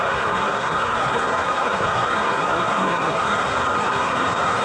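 Model CSX diesel locomotive's sound decoder playing a diesel engine idling through its small speaker: a steady, tinny hiss-and-hum with no change in speed.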